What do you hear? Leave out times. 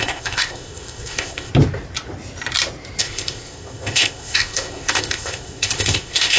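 Plastic LEGO bricks clicking and clattering as they are handled and snapped together on a LEGO baseplate: irregular sharp clicks, some louder than others, with short pauses between them.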